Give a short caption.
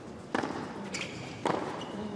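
Tennis rally on a hard court.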